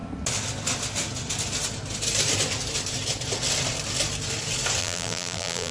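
Plastic sweet wrappers crinkling and rustling as a hand stirs through a dish of wrapped candies. It starts about half a second in, as dense, irregular crackling.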